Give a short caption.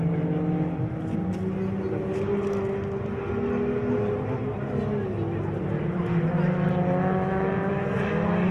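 Several folkrace cars racing together, their engines revving up and down in pitch through gear changes and corners.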